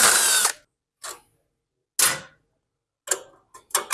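A DeWalt cordless impact driver runs for under a second at the start, spinning out a 10mm bolt from the snow blower engine's metal shielding. Then come several short clicks and knocks, the loudest about two seconds in, as the loosened parts are handled.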